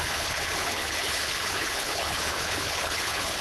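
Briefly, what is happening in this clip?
Spring water pouring steadily from a pipe spout and splashing into a shallow rocky pool.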